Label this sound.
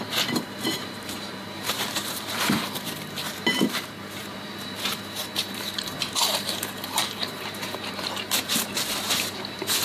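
deep frying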